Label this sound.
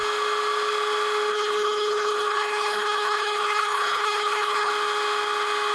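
vacuum motor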